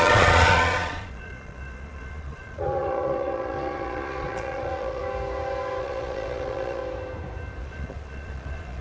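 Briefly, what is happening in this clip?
Nathan Airchime K5HL five-chime locomotive horns on GE locomotives sounding a series of long blasts, one short blast and long blasts. One blast drops in pitch as the locomotive passes. The pattern is typical of the long-long-short-long grade-crossing signal.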